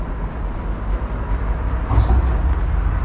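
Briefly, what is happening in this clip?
Street traffic: vehicles running past with a steady low engine rumble.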